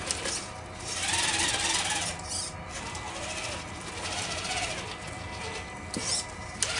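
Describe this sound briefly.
Brushed 55-turn electric motor and gear train of an RC rock crawler whining in several bursts as it is throttled up the rocks, with a few sharp clicks and knocks of the tyres and chassis on stone.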